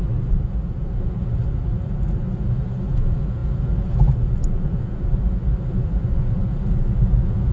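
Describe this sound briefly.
Steady low rumble of a car cruising at speed, heard from inside the cabin: mainly tyre and road noise with the engine beneath it.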